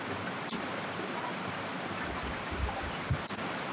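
A few faint computer keyboard keystroke clicks over near-silent room tone: one click under a second in, then a quick pair near the end.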